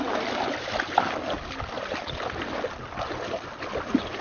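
Shallow, calm seawater lapping and trickling gently, a steady hiss of small water sounds with a couple of faint clicks.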